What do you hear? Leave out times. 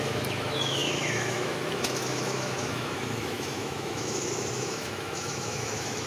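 Forest ambience.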